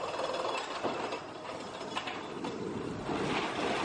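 Small steel kiddie roller coaster train rolling along its track: a running rumble of wheels on steel rail with a few sharp clacks, loudest from about three seconds in as the train passes closest.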